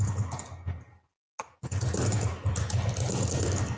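Typing on a computer keyboard: a run of quick key clicks with soft thuds, pausing briefly about one and a half seconds in.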